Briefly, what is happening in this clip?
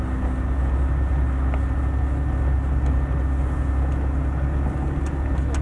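Steady low rumble of a car's engine and tyres heard from inside the cabin while driving.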